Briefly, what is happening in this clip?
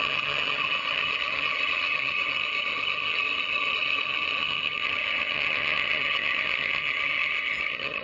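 Milling machine running.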